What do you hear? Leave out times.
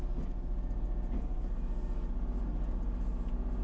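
Kubota KX033-4 mini excavator's three-cylinder diesel running steadily under working load as the boom and bucket clear brush, heard from inside the cab.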